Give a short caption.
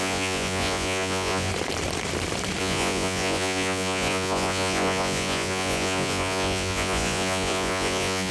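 Steady rain falling, a dense hiss of countless individual drops ticking.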